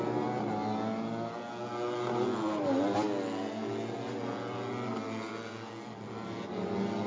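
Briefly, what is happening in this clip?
Several four-stroke 150cc underbone racing motorcycles running hard around the track, their engine notes overlapping and falling and rising in pitch again and again as they brake, shift and accelerate past.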